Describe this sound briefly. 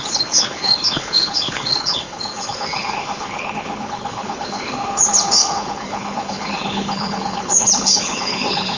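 Wild songbirds singing and calling in open countryside: short, high chirps and trills scattered throughout.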